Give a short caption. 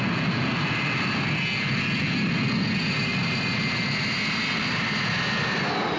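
Boeing 707 jet airliner's four engines at takeoff power, a loud steady jet noise with a high whine.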